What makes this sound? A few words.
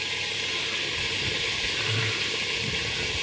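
simmering curry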